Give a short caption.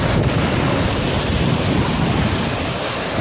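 Steady rushing noise of sea surf breaking on rocks, mixed with wind on the microphone.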